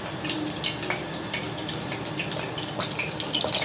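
Hot oil in a tawa sizzling and crackling as marinated chicken pieces go in, with a spoon scraping against a glass bowl.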